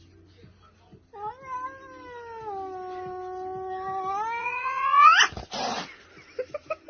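Black-and-white domestic cat giving a long threat yowl at a cat statue. The yowl holds a steady pitch, then rises sharply into a loud screech, followed at once by a short noisy burst as the cat lunges.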